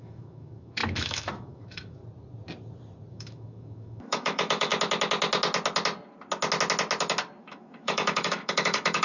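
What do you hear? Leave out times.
Hand ratchet wrench clicking in about eight quick bursts of rapid ticks as it is swung back and forth on a fastener, after a few light knocks.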